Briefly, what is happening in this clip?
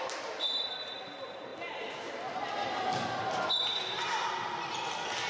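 Handball bouncing and striking the wooden sports-hall floor again and again during play, echoing in the large hall, with players and spectators calling out.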